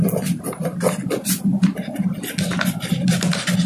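Pen writing on notebook paper: a run of short, scratchy strokes as words are written in ink, over a steady low hum.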